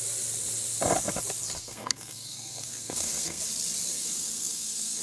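Rattlesnake rattling its tail: a steady high buzzing hiss that breaks off briefly a little after the middle, then starts again. A few short knocks and a faint low hum lie under it.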